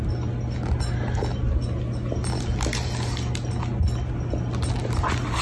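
Soft rustles and knocks of a hardcover picture book being held up and handled, with a low thump about three and a half seconds in, over a steady low hum.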